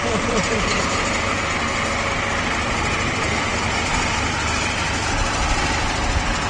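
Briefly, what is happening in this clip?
Steady hum of the suspended platform's electric traction hoist motors running, an even mechanical drone with no starts or stops.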